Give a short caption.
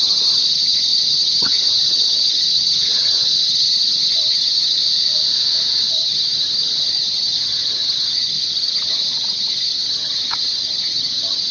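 Insect chorus at dusk.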